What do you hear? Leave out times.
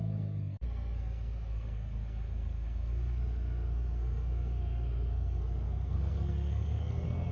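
Car engines and exhausts rumbling as modified cars roll slowly past at low speed.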